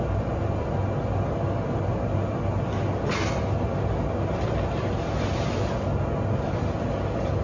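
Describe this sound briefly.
Vertical feed mixer running with a steady drone as feed is bagged from its discharge chute.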